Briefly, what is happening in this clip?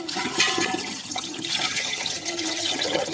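Water poured from a steel bowl into a blackened kadai holding raw chicken pieces.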